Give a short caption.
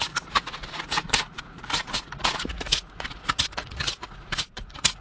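Rapid, dense clatter of clicks and knocks from battery-pack parts and hand tools being handled, sped up in a timelapse.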